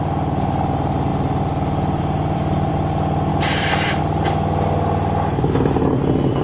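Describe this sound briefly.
2017 Harley-Davidson Road Glide Special's Milwaukee-Eight V-twin engine and exhaust running on the move, heard from the rider's seat.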